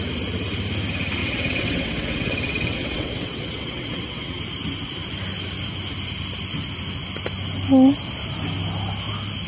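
Crickets and other night insects chirring steadily, a rapid, even high pulsing over a continuous high trill. About seven and a half seconds in, a brief low pitched sound, a short hum or call, stands out above them.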